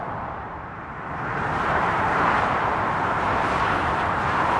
La fureur de la circulation automobile sur l'A41 depuis le pont de Mouxy, micros orientés vers le Sud. Je m'étais allongé sur le trottoir pour protéger les micros du vent du Nord, ce qui a inquiété à juste titre un cycliste de passage, nous avons beaucoup parlé des bruits, cette autoroute est quand même une énorme nuisance pour le voisinage, quand on a connu comme c'était avant il y a de quoi se poser des questions.